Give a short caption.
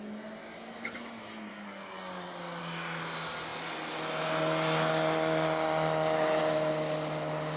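Mitsubishi Lancer Evolution's turbocharged four-cylinder engine running under load through a slalom.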